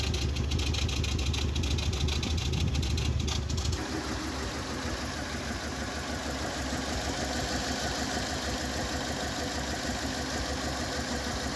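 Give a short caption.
Fiat Grande Punto petrol engine idling roughly and misfiring, with uneven knocks in its running: the sign of a burnt valve leaving it running on two or three cylinders.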